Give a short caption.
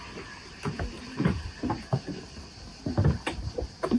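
Footsteps of several people walking down a long flight of steps.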